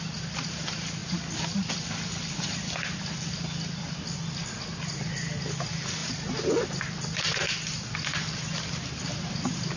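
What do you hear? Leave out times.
Scattered rustles and snaps in dry leaf litter as macaques move and handle things, over a steady low hum.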